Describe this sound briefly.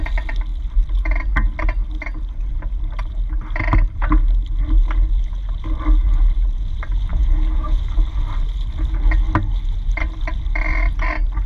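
Water rushing and splashing along a Hobie 16 catamaran's hulls as it sails, with steady wind rumble on the microphone and irregular slaps of small waves.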